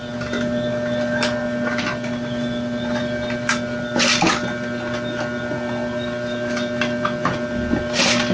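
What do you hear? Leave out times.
Stiff, dry wicker strands clicking and rustling as they are woven by hand into a coiled round basket.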